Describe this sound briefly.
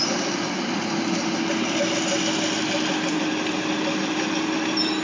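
Winch motor whining steadily under load as a mud-bogged 4x4 SUV is pulled along its steel cable.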